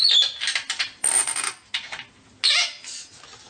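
Metal squeaks, scrapes and clinks from the clamp hardware on a telescope pier's metal collar as the capstan-style clamp bolt is worked by hand: a high squeak at the start, a longer scrape with a thin high squeal about a second in, and a sharper clink near the three-quarter mark.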